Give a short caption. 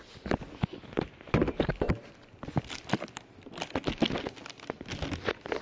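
Scattered knocks, taps and rustles of handling as a phone camera is moved about and propped on a couch.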